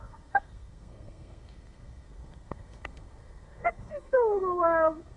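A single pitched, whine-like call, under a second long and falling steadily in pitch, about four seconds in. Two short squeaks come at the start and a few faint ticks in the middle.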